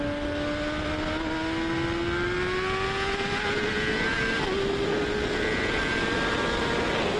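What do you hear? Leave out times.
Kawasaki ZX-10R inline-four with an Akrapovič exhaust under hard acceleration.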